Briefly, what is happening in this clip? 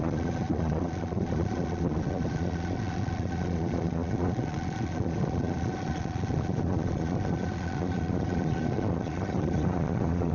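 A motor engine running steadily with a faint constant whine, mixed with rumbling wind noise on the microphone.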